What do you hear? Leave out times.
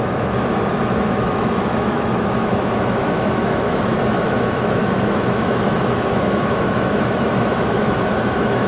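Small commercial refrigeration unit running steadily while it is charged with refrigerant, its compressor giving a continuous hum with a few steady tones.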